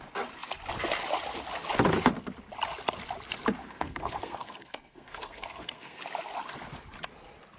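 A hooked largemouth bass thrashing and splashing at the surface beside a small boat, with water sloshing against the hull; the heaviest splashing comes about one and a half seconds in. Short clicks and knocks of rod and landing-net handling follow.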